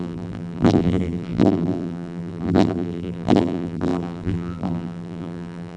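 Padel rally: a string of sharp knocks, about one a second, as the ball is struck by the paddles and bounces on the court and glass walls.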